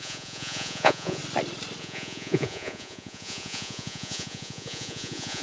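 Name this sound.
monkey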